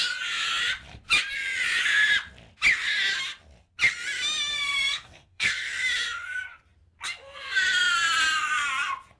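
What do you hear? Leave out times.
Small dog barking and yelping.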